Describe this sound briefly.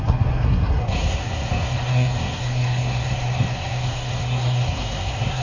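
Steady wind rush on the microphone and tyre noise from a road bike riding along, with a few sharp knocks.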